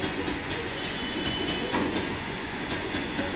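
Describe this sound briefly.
Freight train of tank wagons running past close at speed, with steady wheel-on-rail rumble and clatter.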